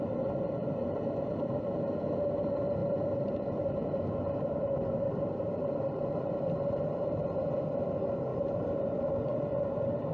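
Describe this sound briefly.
A steady droning hum at a constant pitch over a dense low rushing noise, unchanging throughout.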